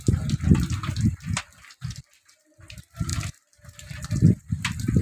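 Rain with water dripping in sharp scattered drops, over irregular low gusts of wind buffeting the microphone.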